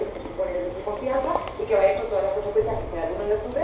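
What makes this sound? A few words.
speech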